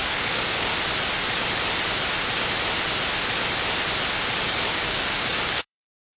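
Steady static hiss, strongest in the high end, that cuts off suddenly about five and a half seconds in, leaving dead silence.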